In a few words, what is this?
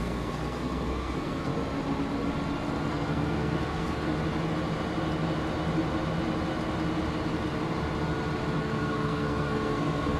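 bus engine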